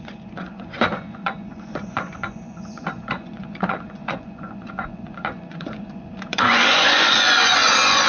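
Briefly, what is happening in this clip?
Miter saw cutting through a wooden board.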